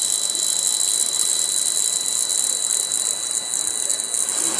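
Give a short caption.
Pulsed MIG welding arc on aluminium from a CMI300 welder set to double pulse.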